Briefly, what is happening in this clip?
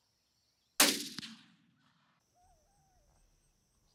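Three loud gunshots.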